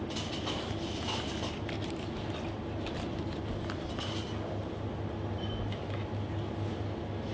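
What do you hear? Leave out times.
Filleting knife scraping and clicking against a plaice's flesh and bones and a plastic cutting board as the fillet is cut free, over a steady low hum.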